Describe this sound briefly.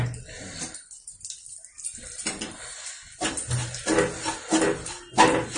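Wooden spatula scraping and knocking against a frying pan as ground moong dal is stirred and roasted in ghee.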